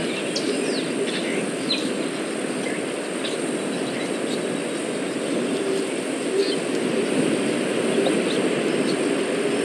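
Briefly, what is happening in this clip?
Outdoor bush ambience: a steady low rumble with scattered short bird chirps over it and a constant faint high whine.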